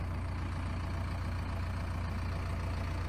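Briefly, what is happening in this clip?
JCB 448 ecoMAX 4.8-litre naturally aspirated four-cylinder diesel of a JCB 3DX backhoe loader running steadily, heard from the cab while the front loader's hydraulic lever is worked.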